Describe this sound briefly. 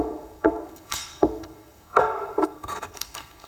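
A hand patting a freshly glued paper cut-out down onto paper on a tabletop.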